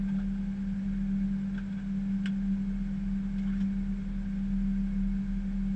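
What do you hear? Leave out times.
Steady hum in the cabin of an Airbus A320 cockpit on the ground, one low steady tone over a lower rumble.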